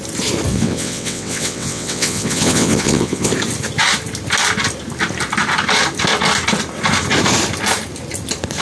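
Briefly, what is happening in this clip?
A month-old Shiba Inu puppy scuffling on a rug while nosing and mouthing a whole fish.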